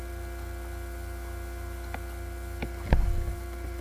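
Steady low hum from a poorly working microphone setup, with a few sharp clicks and one loud thump about three seconds in.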